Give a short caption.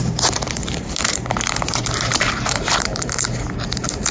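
Foil Pokémon trading card booster pack wrapper crinkling and tearing as it is handled and opened by hand: a run of sharp, irregular crackles that comes and goes in clusters.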